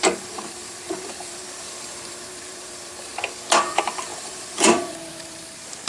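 Belt-drive turntable motor running on its first test after a new belt, a faint steady hum that stops about five seconds in. Several sharp clicks and knocks, the loudest about three and a half and four and a half seconds in.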